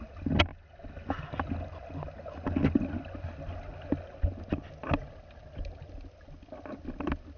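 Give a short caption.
Muffled underwater water movement heard through a submerged camera's waterproof housing while snorkeling: a low, uneven rumble and sloshing, with many scattered sharp clicks and knocks.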